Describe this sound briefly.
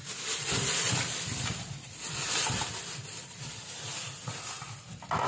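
Thin plastic bag rustling and crinkling as crabs are shaken out of it into a plastic tray, with a few sharp knocks of crab shells landing in the tray.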